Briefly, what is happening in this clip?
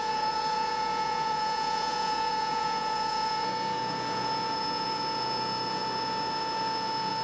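Steady machine whine of several constant tones over a noisy hum, like running equipment in a maintenance hangar.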